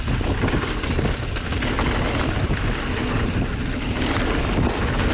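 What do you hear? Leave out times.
Wind rushing over the microphone, mixed with the rumble and rattle of a mountain bike riding fast down a dirt trail, with the odd knock over bumps.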